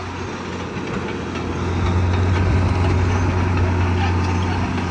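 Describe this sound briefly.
Komatsu D65E crawler bulldozer's diesel engine running under load as its blade pushes a mound of beach sand.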